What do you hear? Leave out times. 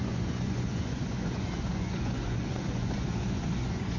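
A fire truck's diesel engine running steadily at a constant speed, a loud, even drone, with heavy rain falling.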